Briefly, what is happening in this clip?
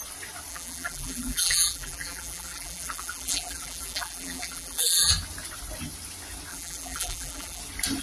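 Pieces of kilanga fish going into a pot of boiling tamarind fish curry. There are three short clinks and splashes of utensil, bowl and liquid against the pot.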